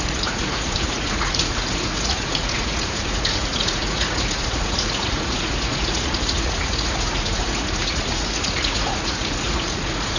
Raining in Ourense (Spain). Recording made at a backyard on christmas eve.
Spain